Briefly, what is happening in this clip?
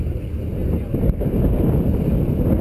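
Wind buffeting the microphone in a steady low rumble.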